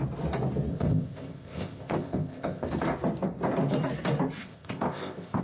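Handling noise from a length of PEX tubing being positioned along a wall among pipes: irregular knocks, taps and rubbing of plastic tubing against the wall and pipes.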